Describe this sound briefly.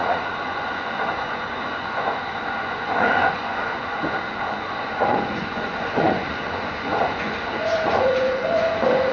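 Kintetsu Ise-Shima Liner electric limited-express train running at speed, heard from inside the front cab: a steady running noise broken by irregular clacks of the wheels over rail joints.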